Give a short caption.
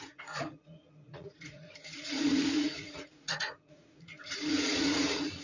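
Industrial single-needle sewing machine stitching a dart in blouse fabric, in two runs.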